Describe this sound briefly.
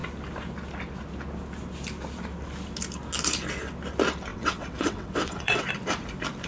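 Close-up eating sounds: chewing with some crunchy bites, and eating utensils clicking against the dishes.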